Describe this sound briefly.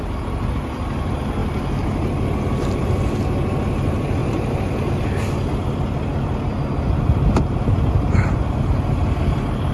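Kenworth semi truck's diesel engine idling steadily.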